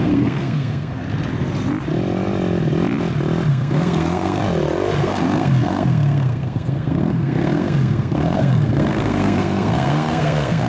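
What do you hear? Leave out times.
Off-road enduro motorcycles riding past on a dirt course, their engines revving up and dropping back again and again as the riders accelerate and shift gears.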